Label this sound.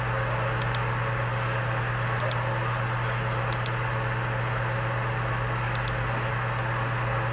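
computer mouse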